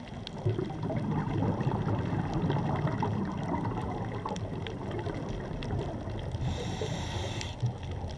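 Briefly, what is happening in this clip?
Scuba breathing through a regulator, heard underwater.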